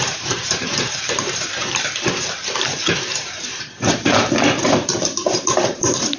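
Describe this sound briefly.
Wire whisk beating thick crêpe batter in a stainless steel bowl.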